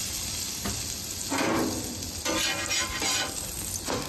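Butter and egg-in-a-hole bread frying on a flat-top griddle, a steady sizzle. Over it a spatula scrapes across the griddle surface about four times as it is worked under a slice, with a short sharp tap near the end.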